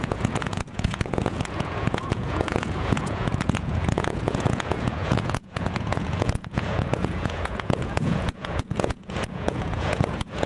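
Battle-reenactment small arms firing blanks: dense, overlapping cracks of many shots, several a second, with short lulls.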